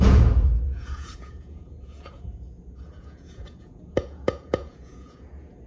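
Handling noises from unboxing a cast iron fry pan: a loud scrape or rub lasting under a second near the start, then three quick sharp taps about a third of a second apart, a little past three and a half seconds in.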